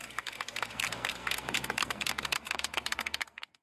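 A small group clapping hands, with some laughter, cutting off suddenly about three and a half seconds in.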